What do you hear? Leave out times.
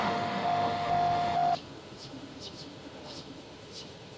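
Long container freight train hauled by an EF66 electric locomotive passing close by.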